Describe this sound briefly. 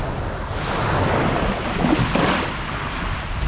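Sea surf washing onto the shore.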